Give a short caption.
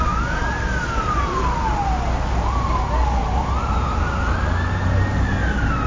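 Fire truck sirens wailing.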